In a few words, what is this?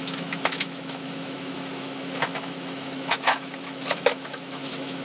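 hand tools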